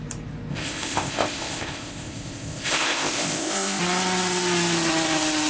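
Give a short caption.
Ground spinner firework burning.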